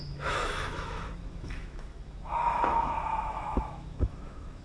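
A person breathing heavily: two long, noisy breaths, the second with a faint whistling tone, then two short soft knocks near the end.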